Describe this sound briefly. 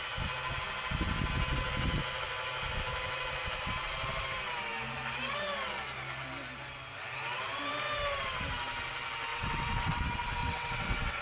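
Electric drill with a mixing rod running steadily as it stirs a bucket of liquid dish soap mix.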